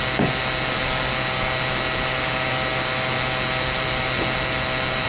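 Steady electrical hum with a few faint steady tones, broken by a single sharp click about half a second in.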